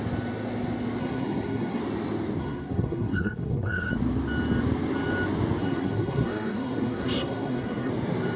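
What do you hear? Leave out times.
Motor grader's diesel engine running steadily under load.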